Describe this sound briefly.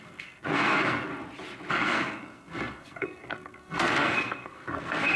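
A chimney inspection camera and its cable being fed down a metal prefab fireplace flue: repeated scraping and rubbing swells.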